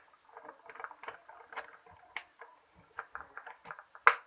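Screwdriver backing out the screws of a plastic blender base: irregular small clicks and scrapes of the tool in the screw head and against the plastic housing, with one sharper click near the end.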